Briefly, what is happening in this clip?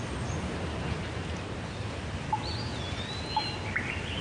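Steady rain falling.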